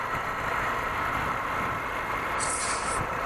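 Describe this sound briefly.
Motorcycle running at a steady cruising speed, its engine mixed with wind and road noise as picked up by a camera on the bike.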